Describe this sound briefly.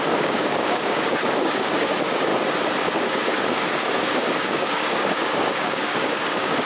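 A river longboat under way at steady speed: the motor's even hum mixed with water rushing past the hull and wind buffeting the microphone.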